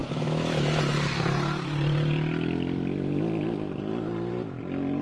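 Dirt bike engine riding past on a gravel road, getting louder as it approaches and fading as it goes by.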